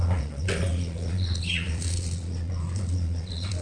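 Steady low hum of an aquarium air pump, with a few faint short bird chirps over it, one of them falling in pitch near the middle.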